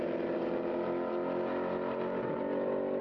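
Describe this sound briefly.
Two V8 muscle cars, a Dodge 392 HEMI and a Camaro SS, running at full throttle in a street drag race.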